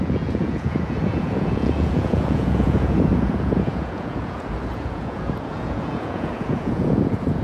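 City street ambience: a low, uneven rumble of traffic with wind buffeting the microphone.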